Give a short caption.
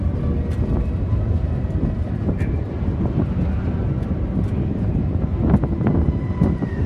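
Mobile starting gate vehicle driving along a dirt track: a steady engine-and-road rumble with scattered knocks from the metal gate.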